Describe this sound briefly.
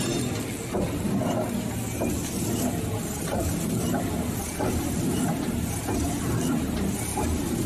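Servo pillow packing machine (flow wrapper) running steadily while it wraps face masks in film.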